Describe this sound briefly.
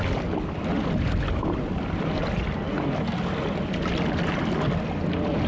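Sea water splashing and slapping along the side of a moving pedal-drive kayak's hull in choppy water, with wind on the microphone.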